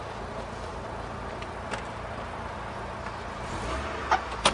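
Low steady rumble of a car idling. Near the end come two sharp knocks about half a second apart, the sound of car doors being shut.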